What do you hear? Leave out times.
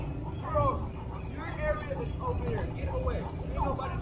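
Indistinct voices talking and calling at a distance over a steady low background rumble.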